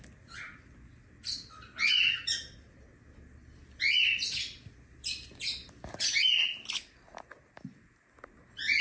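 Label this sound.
lovebird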